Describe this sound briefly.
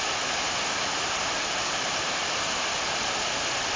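Waterfall pouring into a rock pool, a steady rushing hiss.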